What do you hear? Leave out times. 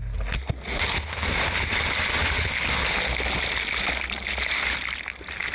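Sea water rushing and splashing against a board-mounted action camera while a surfer paddles and rides a wave, with a heavy low rumble of water and wind buffeting the microphone and many sharp splash cracks.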